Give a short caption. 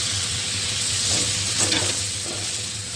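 Chopped tomatoes and green chillies sizzling loudly in hot oil in a metal pot as they are stirred in with a wooden spatula, which knocks against the pot a few times.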